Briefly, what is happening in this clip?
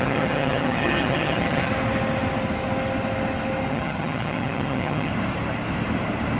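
A heavy diesel engine running steadily.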